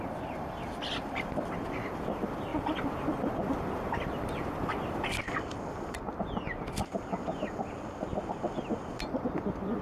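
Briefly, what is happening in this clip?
Chickens clucking in quick runs of short notes as they peck and scramble for food, with sharp clicks scattered throughout.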